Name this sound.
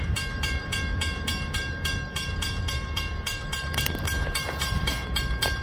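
crossing bell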